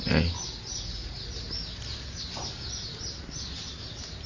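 Steady, high-pitched chirping in a fast even run, several chirps a second, throughout.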